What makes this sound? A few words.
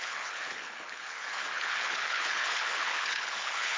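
water splashing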